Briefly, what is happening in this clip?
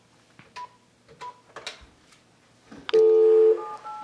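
Corded landline telephone: a few faint short beeps.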